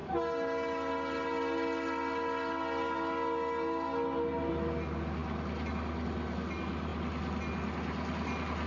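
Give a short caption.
Norfolk Southern diesel freight locomotive's air horn, several notes sounding together, blowing the grade-crossing signal of two long blasts, a short one and a final long one, over the low rumble of the engines. After the horn stops, the steady rumble and clatter of double-stack container cars rolling past.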